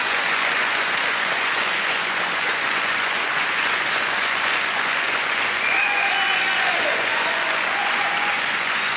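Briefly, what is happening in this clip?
Crowd of wedding guests applauding steadily, with faint voices calling out here and there.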